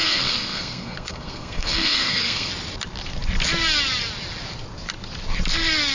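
Baitcasting reel: four short whirs that fall in pitch as the spool spins and slows while line pays out, with sharp clicks between them.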